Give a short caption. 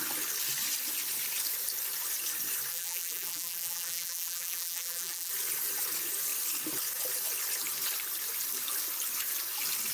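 Water running from a bathroom tap into a ceramic sink and splashing over a small die-cast car body being scrubbed with a toothbrush under the stream.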